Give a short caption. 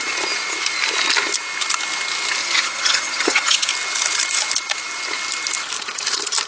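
Shaper sheet paper crinkling and rustling as it is pressed onto a model railway hillside and fixed with a hot glue gun. Many small sharp clicks and taps run through it.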